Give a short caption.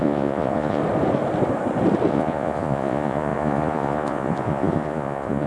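Boeing 727's three Pratt & Whitney JT8D turbofans at climb power as the airliner climbs away after takeoff: a steady rush of jet noise.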